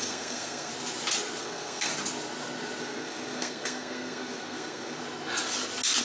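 Dry hay rustling and crackling as ferrets burrow and scramble through it, in a few short sharp bursts, the loudest about five and a half seconds in, over a steady low hum.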